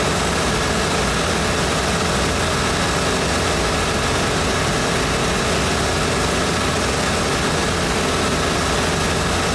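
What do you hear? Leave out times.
Zenith CH750 light aircraft's piston engine and propeller running steadily in flight, heard from inside the cockpit.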